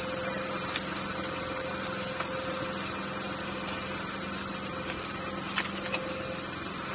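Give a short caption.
Steady low hum of an idling outboard motor, with scattered short knocks and slaps as salmon are picked out of the gillnet into the aluminum skiff.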